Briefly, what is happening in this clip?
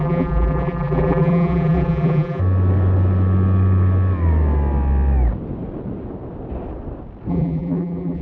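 Brushless electric motor and pusher propeller of a Hobby King Sky Eye heard from its onboard camera.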